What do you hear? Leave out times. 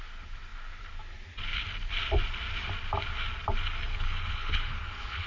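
Sea water lapping and sloshing against shoreline rocks, over a steady low rumble.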